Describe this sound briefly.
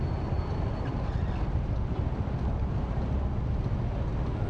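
Steady road traffic noise on a busy city street.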